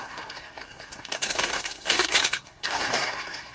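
Quail eggs clicking and clattering against one another and a metal bowl as they are washed by hand, in uneven bursts with a short break about two and a half seconds in.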